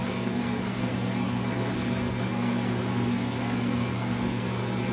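Steady low hum with an even hiss underneath, a constant machine-like background drone.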